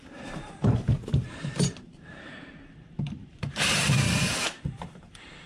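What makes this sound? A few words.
cordless drill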